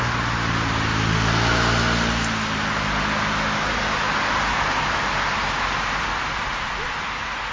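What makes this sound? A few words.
vehicle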